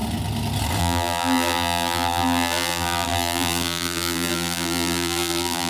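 Mud-bogging monster truck's engine idling low, then revving hard as the truck pulls away about a second in; the pitch climbs, dips briefly near the middle and climbs again as it accelerates across the dirt.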